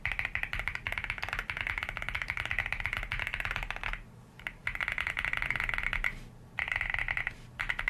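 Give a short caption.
Typing on a mechanical keyboard fitted with WS Morandi pre-lubed linear switches: fast runs of keystroke clacks broken by short pauses. Relatively quiet for switches that are not silent switches.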